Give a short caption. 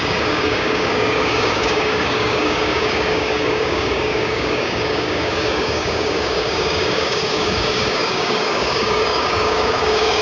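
Airbus A321neo jet airliner taxiing on its twin turbofan engines: a steady engine whine over rushing noise, with a low hum underneath.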